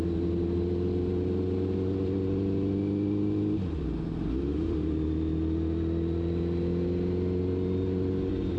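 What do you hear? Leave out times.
Honda CBR1000RR inline-four with an Arrow exhaust, heard from the rider's seat, running at steady riding revs that climb slowly.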